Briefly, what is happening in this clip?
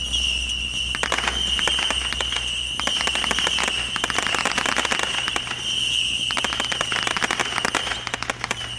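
Xccelerator 200-shot Category 2 combination Roman candle firing.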